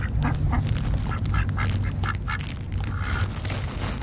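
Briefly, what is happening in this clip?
A group of ducks quacking, many short calls in quick succession.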